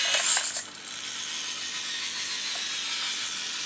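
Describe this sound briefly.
Electric drive motor and plastic gearbox of a Siku Control 1:32 scale RC Deutz-Fahr Agrotron X720 tractor whining as it drives over a tiled floor.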